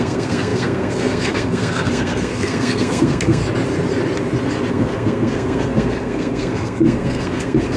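Marker pen writing on a whiteboard: a faint, steady scratching of the tip across the board as words are written out, with a few short clicks of the tip near the end.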